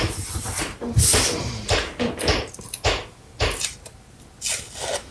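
Paper planner pages and stickers being handled: irregular rustles, crinkles and small taps as a sticker is pressed down and another is picked up, with the strongest rustle about a second in.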